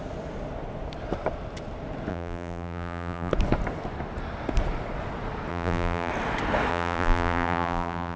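Longboard wheels rolling over asphalt with a steady rumble, a few sharp clicks as they cross joints and bumps, and the scuff of a foot pushing off, with street traffic around.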